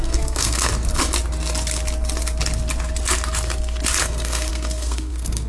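Foil wrapper of a trading-card pack crinkling and tearing as it is pulled open by hand, in a run of irregular sharp crackles.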